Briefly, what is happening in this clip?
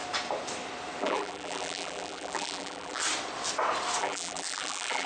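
Scattered light clicks and knocks of hands handling small parts.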